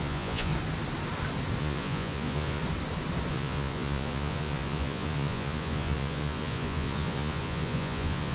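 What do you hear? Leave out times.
Steady rushing of river water, an even hiss with no change in level.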